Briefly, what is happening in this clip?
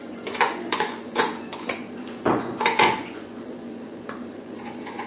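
Scattered clinks and knocks of kitchenware: a wooden spoon and cups tapping and scraping against a stainless steel mixing bowl as beaten eggs are scraped into it.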